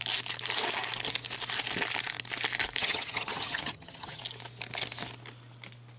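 Foil wrapper of a 2015-16 Upper Deck hockey card pack being torn open and crinkled: dense crackling for about four seconds, thinning to a few scattered crackles and dying away near the end.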